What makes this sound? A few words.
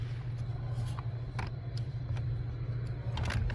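servo motor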